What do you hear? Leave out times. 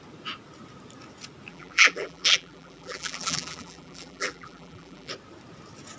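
Eurasian magpies pecking and hopping on snow close to the microphone: scattered sharp taps.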